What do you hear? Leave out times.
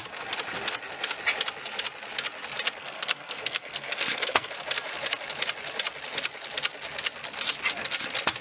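Small antique stationary gas engines running, with a fast mechanical clatter and clicking from their valve gear and flywheels.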